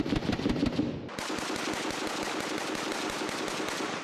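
Semi-automatic AK-47 rifle fired as fast as the trigger can be pulled: a rapid, unbroken string of loud shots, several a second, emptying a 30-round magazine. About a second in, the shots turn fainter and blur together with their echo off the water.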